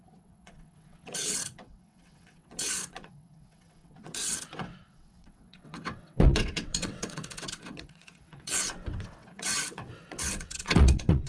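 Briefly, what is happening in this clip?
Tap being turned by hand into a high-tensile steel bolt, cutting a thread: short clicking, grinding strokes of the tap and its wrench.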